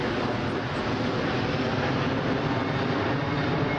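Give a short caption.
Jet noise from an Airbus A380's four turbofan engines as the airliner passes low overhead and banks away: a loud, steady rush.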